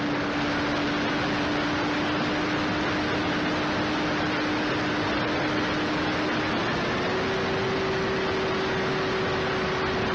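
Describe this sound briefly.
An RC foam plane's electric motor and propeller whining steadily in flight, over a rush of wind noise.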